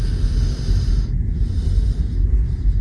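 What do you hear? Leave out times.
A person breathing close to the microphone.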